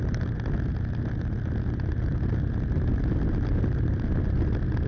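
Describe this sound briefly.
Motorcycle engine running steadily at road speed, mixed with wind rushing over the bike-mounted camera's microphone.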